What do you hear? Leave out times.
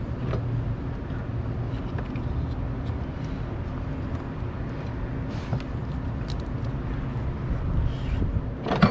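An alternator being worked loose and lifted out of its mount in a tight engine bay: handling clunks and rattles.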